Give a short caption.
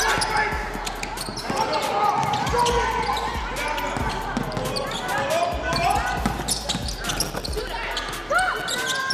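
Basketball game play on a hardwood gym court: the ball bouncing off the floor repeatedly, mixed with the indistinct voices of players and spectators calling out.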